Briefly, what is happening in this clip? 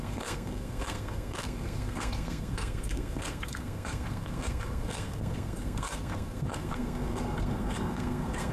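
Close-miked chewing of crisp raw salad (iceberg lettuce and red cabbage), with many irregular sharp crunches.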